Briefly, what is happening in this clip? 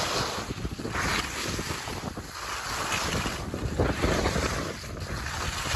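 Wind rushing over the microphone of a skier heading downhill, with the hiss of skis scraping over packed snow swelling and fading through the turns.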